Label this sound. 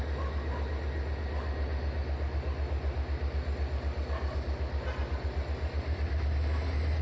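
train engine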